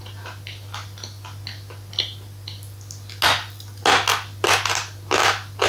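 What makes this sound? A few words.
chewing chalk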